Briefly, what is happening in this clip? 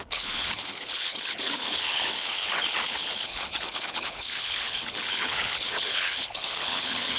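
Hand-held power tool running against stainless-steel sheet panels, a steady high whine over a dense grinding noise. It stops and starts abruptly several times, as short pieces are cut together.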